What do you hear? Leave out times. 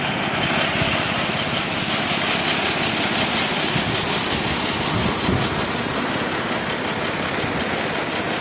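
Rice thresher with a shaking sieve and fan running steadily: a continuous mechanical noise that slowly gets quieter.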